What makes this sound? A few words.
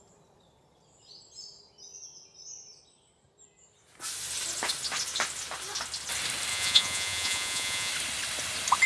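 rooster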